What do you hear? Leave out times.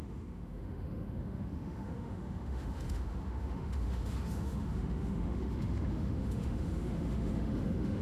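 Cabin noise of a Boeing 737 landing.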